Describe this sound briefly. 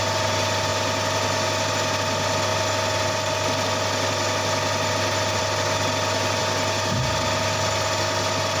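Emco Maximat metal lathe running steadily with no load: a constant motor hum and gear-train whine from the spinning spindle and chuck.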